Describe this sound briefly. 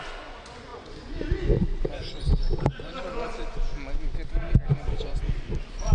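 Futsal ball kicked and bouncing on a wooden sports-hall floor: scattered sharp thuds in a large hall, with players' voices calling out.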